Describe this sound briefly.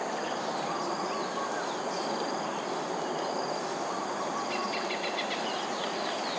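Insects calling steadily with high constant tones over a low background hiss, while a bird gives several runs of quick repeated trilled notes.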